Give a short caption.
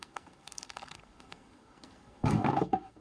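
Paper stickers and a small plastic toy magazine handled close to the microphone: soft crinkling of paper and light clicks.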